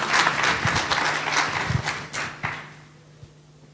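Audience applauding, the clapping dying away about three seconds in.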